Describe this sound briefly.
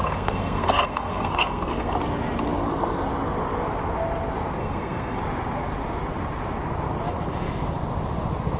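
City road traffic: cars and a bus running in the lanes alongside, over steady noise from riding along the bike lane.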